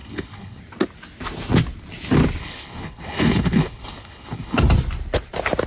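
Irregular rustles and thumps of someone moving about inside a pickup truck's cab, with a sharp click about half a second in and a louder thump about four and a half seconds in.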